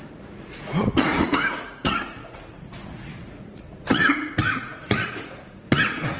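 A man coughing hard in two bouts of harsh, throaty coughs, the first starting about half a second in and the second about three and a half seconds in, after a long 'blinker' hit off a vape.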